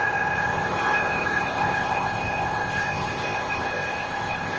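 Overhead travelling cranes carrying a Shinkansen car body: a steady, unbroken high-pitched warning tone over the low hum and whirr of the crane drives.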